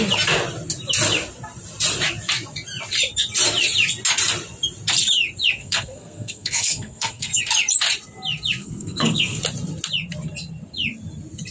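Pet lovebirds chirping in many quick, short, high calls, with scattered clicks among them.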